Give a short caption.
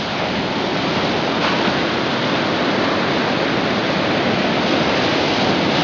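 Ocean surf on a rocky shore.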